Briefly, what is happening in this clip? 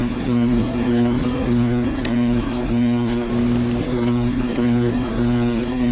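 Steady low electrical hum made of several even tones, with a few faint clicks and scrapes of a metal fork in a plate of macaroni salad.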